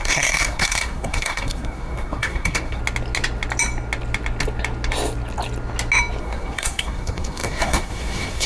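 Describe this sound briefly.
Metal forks clinking and scraping against glass bowls while two people eat noodles.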